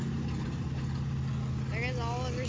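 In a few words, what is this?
tractor engine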